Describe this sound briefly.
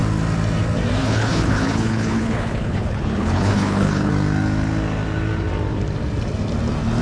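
ATV engine running hard under load.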